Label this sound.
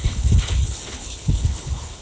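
sizzling meat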